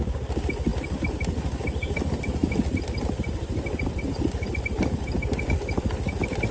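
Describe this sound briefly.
Motorcycle running at low speed over a cobblestone road.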